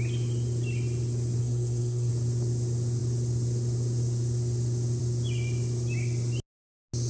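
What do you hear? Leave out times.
Woodland insects droning steadily, with groups of short bird chirps coming in bursts, over a steady low hum that is the loudest thing in the mix.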